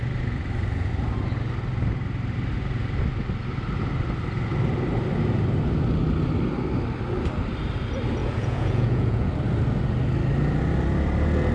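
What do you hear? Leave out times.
A motor vehicle running steadily, a continuous low engine hum with a faint high whine above it.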